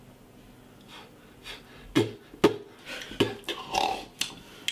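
A man breathing hard in a quick run of short, sharp puffs and sniffs, starting about two seconds in, as he blows out e-cigarette vapour.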